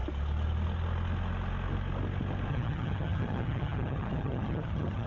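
Cessna 152's four-cylinder Lycoming engine running steadily at low throttle just after starting, heard from inside the cabin.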